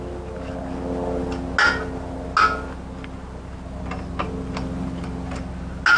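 Sharp metallic clinks of a tool and fixings being handled at a motorcycle fuel tank mount, with smaller ticks between them. There are three loud clinks, each with a short ring: one about one and a half seconds in, a second one soon after, and a third near the end.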